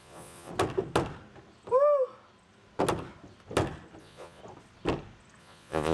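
Plastic storage shed doors being slammed and shoved shut: a string of about six hollow bangs and thuds spread over several seconds, with one short pitched sound about two seconds in.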